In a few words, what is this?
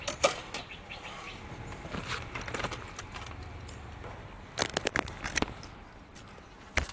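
cutlery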